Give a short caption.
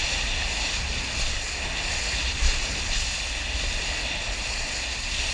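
A kiteboard planing across choppy sea: a steady hiss of water and spray off the board, under a low rumble of wind on the microphone, with a few brief louder moments.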